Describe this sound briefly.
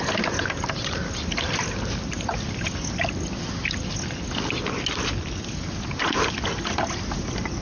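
Water splashing in short bursts as a freshly caught fish is dropped into a plastic basin of water and flaps about.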